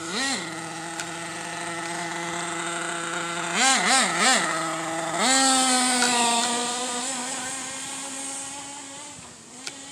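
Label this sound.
RC car engine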